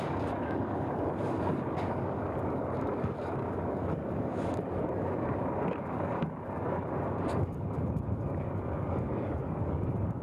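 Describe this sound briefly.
Fire engine's diesel engine running steadily, with a few short, sharp clicks or knocks at intervals.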